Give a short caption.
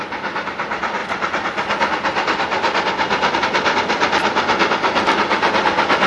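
Steam locomotive hauling a passenger train, its rapid exhaust beats growing steadily louder as it approaches and passes.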